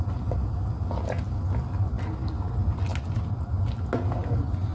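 Pork pieces being stirred in water in a pot with a spatula: wet squishing and scattered light clicks of the utensil against the pot, over a steady low hum.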